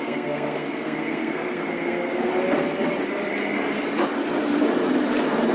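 Onboard running sound of a Randen Mobo 21 retro tram: a steady rumble with a held whine from the running gear, one tone rising slightly in pitch about halfway through.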